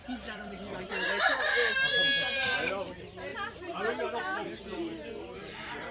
Schirmeck, France - OiseauxSauvages
enregistré lors d'une foire avicole avec mon telephone portable, déambulation à travers la foire abritée par une grande tente militaire